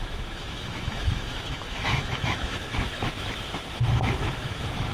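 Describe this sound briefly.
Wind buffeting the microphone over waves washing against the jetty rocks.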